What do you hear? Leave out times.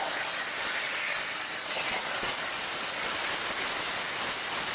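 Hypertherm MAXPRO200 plasma torch cutting 12 mm steel at 200 amps on oxygen over a water table.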